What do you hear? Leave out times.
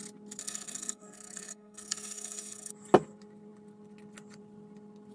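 Hands fitting and pressing thin strips onto a scale-model hull: faint rubbing and scraping.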